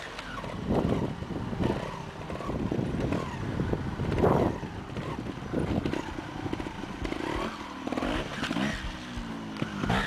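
TRS 250cc two-stroke trials motorcycle engine, blipped and revved up and dropped back again and again as the bike hops up concrete blocks, with knocks of the tyres landing on the concrete.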